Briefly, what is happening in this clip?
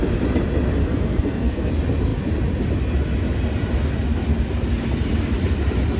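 Freight train cars rolling steadily past, a continuous heavy rumble with the wheels clicking over the rail joints.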